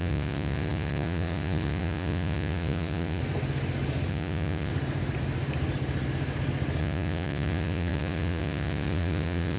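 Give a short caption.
Steady low hum of idling engines.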